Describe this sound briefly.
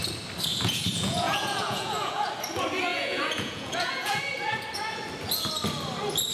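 Basketball bouncing on a hardwood gym floor in repeated sharp knocks, amid players' indistinct voices and shouts in a large gym.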